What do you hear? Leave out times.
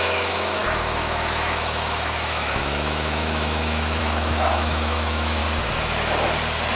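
Electric pressure washer running steadily, its lance jet spraying water onto car bodywork to rinse off snow foam.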